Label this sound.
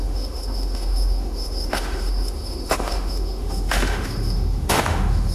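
cricket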